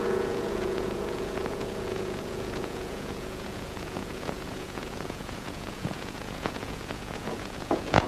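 A ringing, gong-like chord fades away, leaving the steady hiss and faint crackle of an old film soundtrack. Near the end come a couple of sharp chalk strokes on a blackboard.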